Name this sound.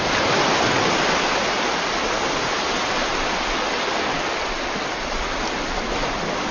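rushing noise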